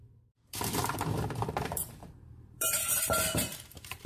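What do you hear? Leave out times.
Squash cubes and a metal spoon clattering against a stainless steel pot and a metal baking sheet as the cubes are tipped out and spread.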